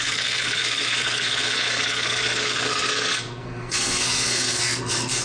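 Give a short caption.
A bowl gouge cuts into the inside of a spinning oak platter on a wood lathe, a steady scraping hiss over the lathe motor's low hum.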